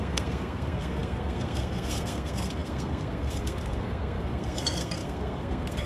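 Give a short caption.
Small shells, cooked winkles and limpets, clinking and rattling against a stainless steel cup and a rock in scattered bursts, over a steady outdoor rumble.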